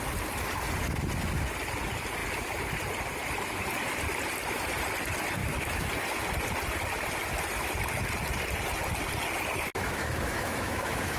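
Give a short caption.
Shallow mountain stream running over rocks: a steady rush of water.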